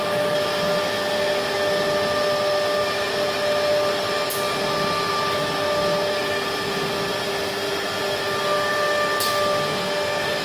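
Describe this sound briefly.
Nesting CNC router cutting a chipboard panel with its HSD spindle and dust extraction running: a steady, loud machine whine with several held tones over a hiss.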